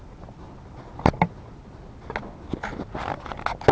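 Handling noise: a few sharp clicks and knocks spread out, with two loud ones close together near the end as the camera is jostled.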